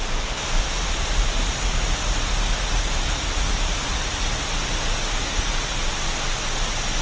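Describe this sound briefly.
Steady rushing noise with a strong deep rumble underneath, unchanging throughout.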